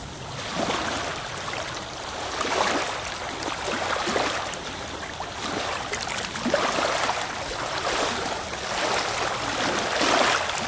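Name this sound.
rowboat oars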